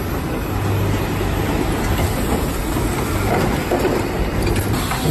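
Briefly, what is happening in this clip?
Automatic power-cord plug crimping and insertion machines running: a dense, steady mechanical clatter full of fine clicks, with a low hum that comes and goes several times.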